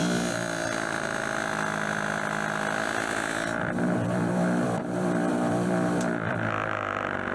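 Electric motor spinning an abrasive wheel runs steadily while a high-carbon-steel knife blade is held against the wheel, giving a hissing grind for about the first four seconds. The blade comes off, a sharp click sounds about five seconds in, and the blade touches the wheel again lightly near the end.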